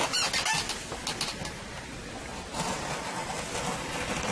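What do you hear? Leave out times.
A cardboard box being handled and cut open with a knife.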